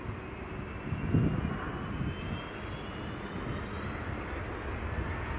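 Boeing 757 jet engines running, a thin whine rising slowly in pitch over a steady low rumble, with a brief low thump about a second in.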